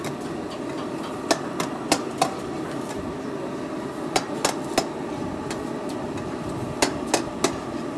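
Sharp metal knocks of cooking utensils striking pans, mostly in quick runs of three about a third of a second apart, repeating every few seconds over a steady hiss of kitchen noise.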